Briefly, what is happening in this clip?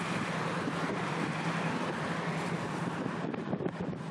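Road traffic: a car drives past close by.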